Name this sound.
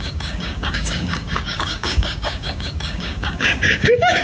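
laughter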